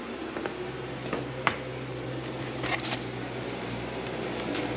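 A steady low machine hum, with a few short clicks and knocks in the first half from things being handled.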